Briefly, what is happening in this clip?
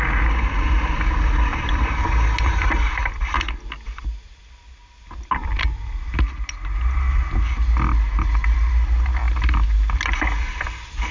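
Steady low rumble of wind and road noise on a moving camera's microphone.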